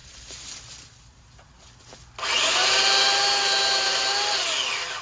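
Corded electric chainsaw, its chain freshly sharpened, starting about halfway in and running with a steady high whine for about three seconds as it cuts through an oak branch. Its pitch sags and it stops just before the end.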